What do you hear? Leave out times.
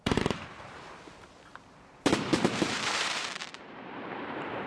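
Dominator Ghost Mine 500-gram fan cake firing.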